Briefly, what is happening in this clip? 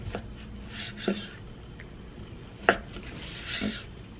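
Sashimi knife slicing raw beef on a plastic cutting board: short drawn cutting strokes through the meat, each ending in a sharp tap of the blade on the board, about five taps in all.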